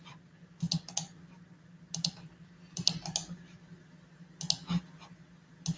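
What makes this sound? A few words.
computer mouse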